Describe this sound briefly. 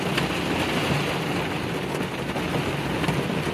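Steady heavy rain falling on the roof and body of a minivan camper, heard from inside the van as an even, unbroken patter.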